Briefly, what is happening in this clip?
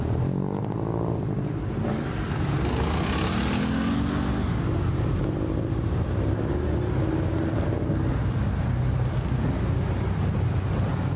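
Turbocharged four-cylinder sports sedans, a Subaru Impreza and a Mitsubishi Lancer Evolution, pulling away and accelerating. The engine note rises several times as they rev through the gears.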